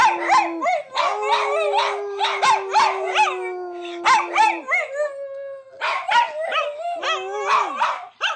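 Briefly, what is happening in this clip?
Two small dogs howling and barking together.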